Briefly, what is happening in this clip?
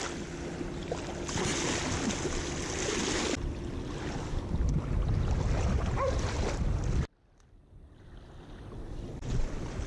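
Wind buffeting the microphone over small waves lapping at a sandy river bank, with a dog barking.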